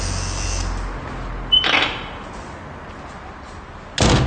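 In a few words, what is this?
door buzzer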